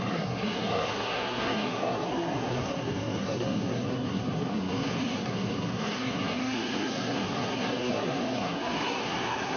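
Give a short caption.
Lifted Ford F-150 mud truck's engine revving hard as it drives through deep mud with its tyres spinning. The engine note rises and falls several times.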